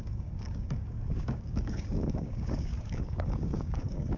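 Wind buffeting the microphone over a kayak paddled through choppy sea, with irregular splashing and lapping of water against the hull and paddles.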